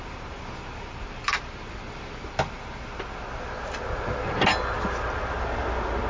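A few sharp clicks and taps of small tools and parts being handled and set down on a workbench, the loudest about four and a half seconds in, over a low steady hum.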